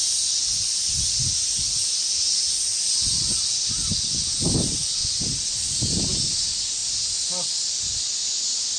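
Steady high-pitched hiss of an insect chorus across the field, with soft low thumps and rustles and a single short call about seven and a half seconds in.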